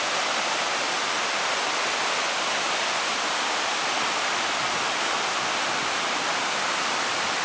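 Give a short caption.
Tall waterfall plunging down a cliff: a steady rush of falling water with no breaks.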